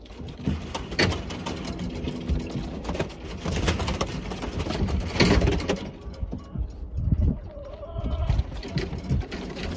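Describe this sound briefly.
Domestic pigeons cooing, with scattered sharp knocks and clatter.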